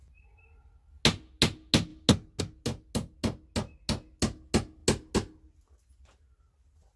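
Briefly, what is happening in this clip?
Wooden-handled hammer driving a nail into fiber cement lap siding.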